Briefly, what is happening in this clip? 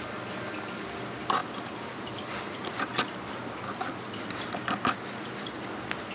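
Steady water trickle and drip from an aquarium's filter.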